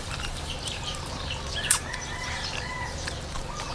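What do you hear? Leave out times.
Birds chirping over a steady background, with scattered light clicks.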